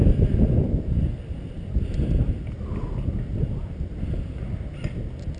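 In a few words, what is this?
wind noise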